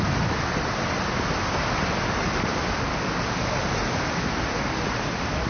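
Steady outdoor ambience of wind and sea waves washing on the shore.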